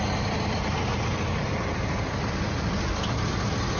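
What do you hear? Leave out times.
A vehicle engine running steadily, a low rumble.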